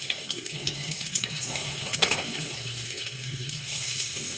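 Stuffed small brinjals sizzling in hot oil, a steady crackle with a few sharper clicks as more brinjals are laid into the pan.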